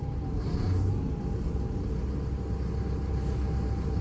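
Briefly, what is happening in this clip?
Mercedes-Benz O500U city bus with Voith automatic transmission running, heard from inside the cabin: steady diesel and driveline rumble with a thin whine over it and a few short rattles.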